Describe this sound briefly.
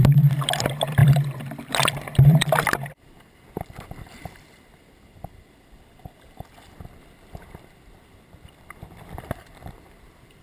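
GoPro in its waterproof housing being knocked about and dunked in the muddy river.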